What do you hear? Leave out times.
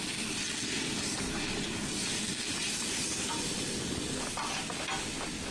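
Food frying on a camp stove, a steady sizzle.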